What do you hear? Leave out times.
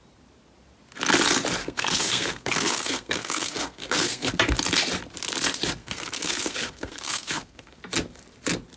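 Pink floam slime, full of tiny foam beads, kneaded and pressed by hand, giving a dense, continuous crackling with many sharp little pops.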